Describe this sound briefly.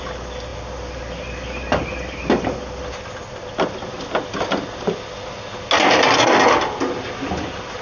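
A gutted microwave oven's sheet-metal casing and its plastic parts being handled, knocked and slid about on a pickup truck's tailgate and bed.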